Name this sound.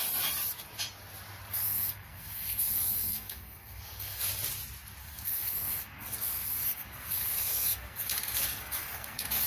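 spray can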